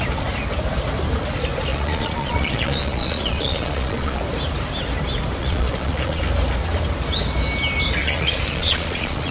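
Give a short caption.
Birds chirping on and off over a steady low background rumble.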